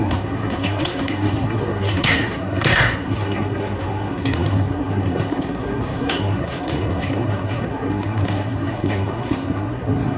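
Mealtime clatter of a spoon clinking and scraping on plates, with food being handled between the taps and two sharper clinks about two and two and a half seconds in. A steady low hum runs underneath.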